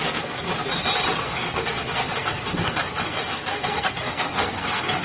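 Homemade electric cement mixer running: its electric motor turns the steel drum through a ring gear while dry cement tumbles inside, a steady churning with a dense fine rattle.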